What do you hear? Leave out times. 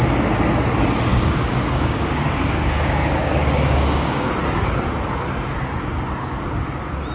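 Road traffic passing close by.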